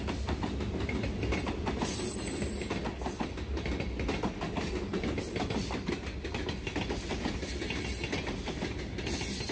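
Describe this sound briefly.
Freight train cars rolling past close by: a loud, steady rumble with rapid clattering of wheels over the rail joints, and a few brief high squeaks.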